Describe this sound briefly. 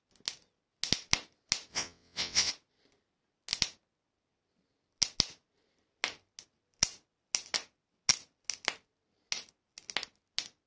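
Charcoal grill crackling under skewered chicken tikka pieces: irregular sharp pops, sometimes several in quick succession.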